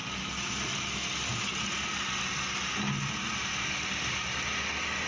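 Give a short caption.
ETEC wheeled excavator's diesel engine running steadily while the machine digs, with a steady high whine over it and a few short knocks.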